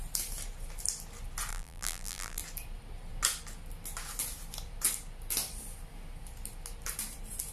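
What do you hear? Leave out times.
Aluminium foil crinkling in short, irregular crackles as it is squeezed and wrapped around the joints of a wire armature.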